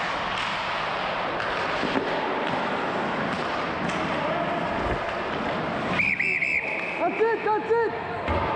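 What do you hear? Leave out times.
Steady scraping of skates on ice and rushing noise from the referee skating after the play.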